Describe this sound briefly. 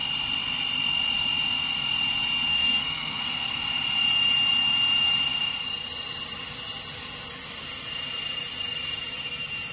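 Twin Turbomeca Marboré turbojets of a Morane-Saulnier MS.760 Paris, heard from inside the cockpit: a steady high whine over a rushing noise.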